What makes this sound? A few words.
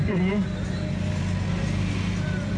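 hum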